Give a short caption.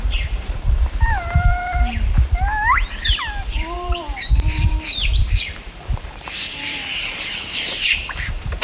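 Baby long-tailed macaque crying: a string of rising-and-falling coos.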